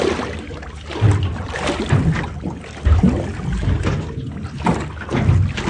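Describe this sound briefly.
Water slapping and knocking against a small boat's hull, with wind on the microphone, while a fish is played on a spinning rod.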